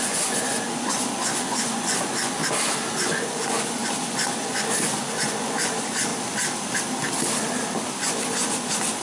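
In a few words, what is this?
pen on paper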